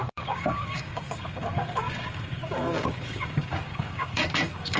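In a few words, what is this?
cleaver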